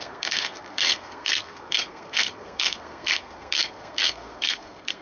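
Hand-twisted pepper mill grinding peppercorns, a dry ratcheting crunch with each twist, about two twists a second, ten or so in all, stopping near the end.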